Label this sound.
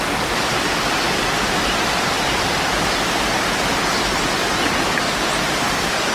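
river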